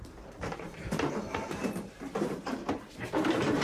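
Two men fighting on a floor among chairs and tables, heard as irregular scuffles and knocks mixed with strained grunts and heavy breathing.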